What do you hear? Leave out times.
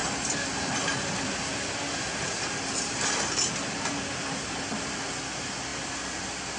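Kobelco SK200 hydraulic excavator's diesel engine running under load as the bucket works among rocks in the river.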